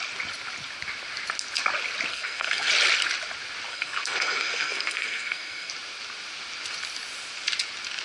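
Creek water and light rain making a soft steady hiss, with a few sharp ticks scattered through. A louder, steadier hiss comes in near the end.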